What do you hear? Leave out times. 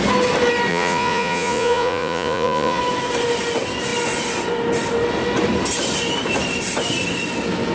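Loaded covered hopper cars of a freight train roll past at close range, their wheels clattering over rail joints.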